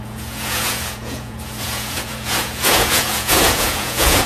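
A large black plastic garbage bag rustling as it is shaken open, with three loud flapping whooshes in the second half.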